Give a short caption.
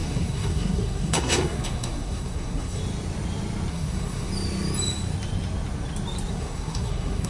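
Steady low rumble of outdoor street noise.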